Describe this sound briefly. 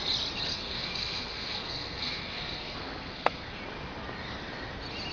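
Birds chirping in open bushland.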